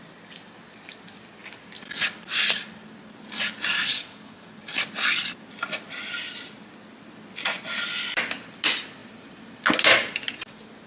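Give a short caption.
Silicone spatula stirring thin, wet pancake batter in a glass mixing bowl: repeated soft squelching and scraping strokes.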